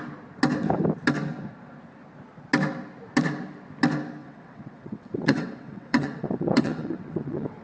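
A drum struck in a steady pattern of three beats and a pause, each beat echoing in a large hard-walled space.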